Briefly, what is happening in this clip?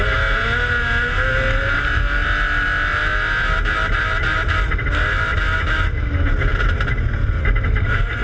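The engine of a stripped-out dirt-track race car, heard from inside its own cabin, running loud and hard, its pitch rising and falling repeatedly as the driver works the throttle.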